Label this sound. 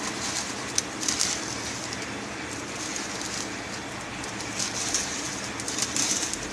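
plastic packet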